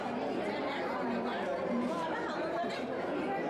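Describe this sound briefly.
A crowd of party guests talking at once: a steady din of overlapping conversation with no single voice clear, a few voices rising above it now and then.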